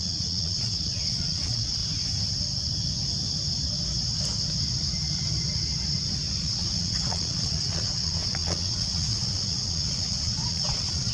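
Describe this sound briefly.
Steady high-pitched insect chorus droning without a break over a low, even background rumble, with a few faint short calls now and then.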